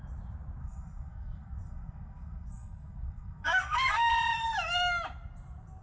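A rooster crowing once, about three and a half seconds in: a single pitched call of under two seconds that rises, holds and then drops at the end. Underneath is a steady low background rumble.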